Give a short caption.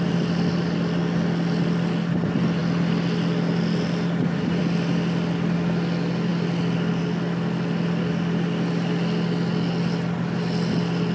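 1992 Toyota Camry's 3.0-litre V6 (3VZ-FE) idling steadily under the open hood, with no revving.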